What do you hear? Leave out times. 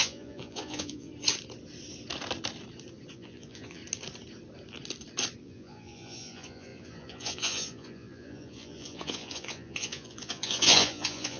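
A football trading-card pack's wrapper crinkling and tearing as it is opened by hand, in scattered short crackles.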